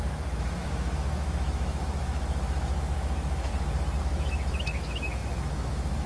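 Low, steady rumble of a freight train that has passed out of sight. A few short bird chirps come about halfway through.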